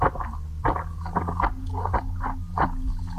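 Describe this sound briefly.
Small waves slapping and lapping against the nose of a stand-up paddleboard, a faint quick run of soft knocks over a low rumble.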